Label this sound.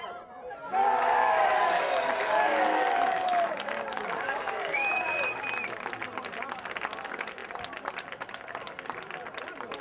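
crowd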